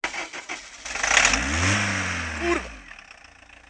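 Worn 1.6 engine of an old Volkswagen T3 van revved once, rising and falling back to a rough idle. The owner says one cylinder has no compression, and it is pouring out thick smoke.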